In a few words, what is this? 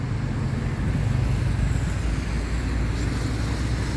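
vehicle engine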